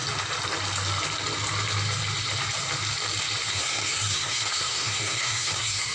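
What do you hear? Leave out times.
Poori deep-frying in hot oil in a kadai.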